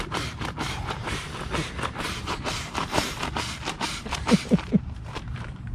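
Rapid crackling, rustling and scraping from things being handled close by. About four and a half seconds in, a man gives three short bursts of laughter.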